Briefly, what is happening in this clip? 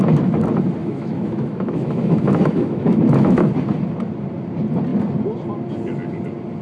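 Inside a JR 185 series electric train while running: a steady low hum with the wheels clattering over the rails.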